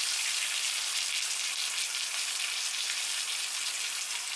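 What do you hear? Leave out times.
Food frying in a pan.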